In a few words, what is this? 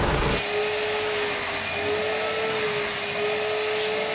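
motor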